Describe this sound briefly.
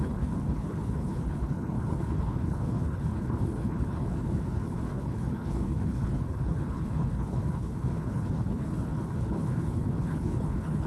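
Steady cabin noise of a Boeing 737-900ER on approach with flaps extended, heard from a window seat over the wing: an even low rumble of airflow and the CFM56-7B engines, with a faint steady tone above it.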